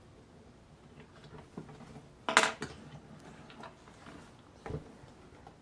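Small scattered plastic clicks and scrapes as a crayon is worked in the wrapper-stripping tool of a Crayola Crayon Maker, with one louder, short clatter about two and a half seconds in.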